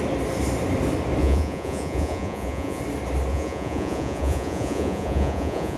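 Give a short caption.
MTR M-Train electric multiple unit heard from inside a passenger car as it runs: a steady electric whine over the rumble of wheels on rail.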